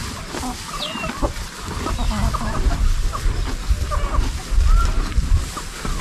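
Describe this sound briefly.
Chickens clucking.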